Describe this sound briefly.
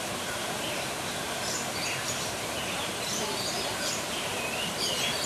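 Outdoor nature ambience: a steady rushing hiss with many small birds chirping and calling over it throughout.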